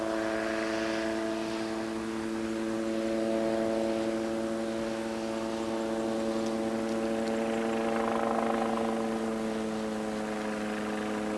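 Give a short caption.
Helicopter approaching in flight.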